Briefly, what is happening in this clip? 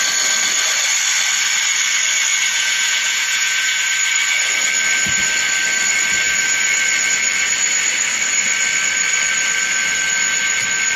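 N scale model freight train running past on its track, led by a Bachmann Dash 8-40CW with DCC sound.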